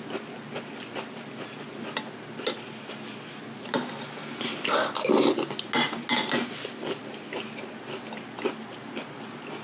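A person chewing a mouthful of cereal and milk, with soft scattered crunches and clicks. About five and a half seconds in comes a louder cluster of sharp clicks and rustling as the spoon goes to the mouth close to the microphone.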